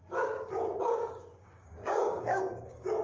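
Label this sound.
dog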